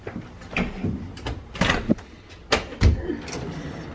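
A run of short clicks and knocks, with one heavy low thump about two and a half seconds in.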